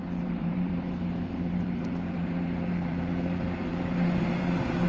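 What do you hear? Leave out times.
Two-car Class 170 Turbostar diesel multiple unit arriving.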